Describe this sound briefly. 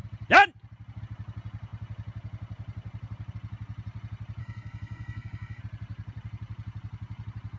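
A whistle blown as a herding command to a sheepdog.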